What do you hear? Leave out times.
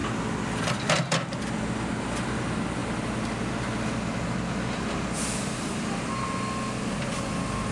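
Backhoe loader's diesel engine running steadily.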